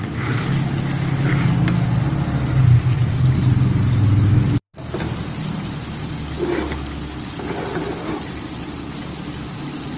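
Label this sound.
simmering coconut milk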